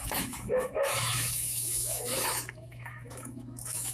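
Coconut palm leaflets being stripped from their midribs by hand and knife: a sharp snap, then a rasping scrape of leaf lasting about a second and a half.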